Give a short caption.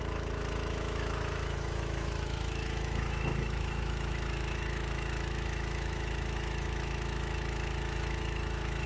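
Small engine running steadily at a constant speed, with a hiss over it.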